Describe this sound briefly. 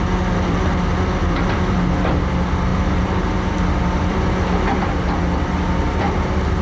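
Tigercat 234B log loader's diesel engine running steadily as it handles a bundle of logs.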